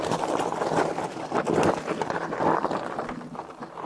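Hiboy P6's 4-inch fat tyres crunching and clattering irregularly over loose rocks as the e-bike climbs under throttle, easing off near the end.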